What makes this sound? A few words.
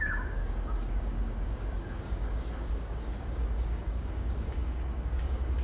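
bird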